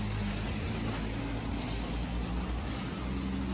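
Road traffic: motor vehicle engines running close by, a steady low hum.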